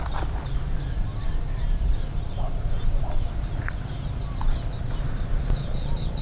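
Small birds chirping faintly and repeatedly in the background over a low steady rumble.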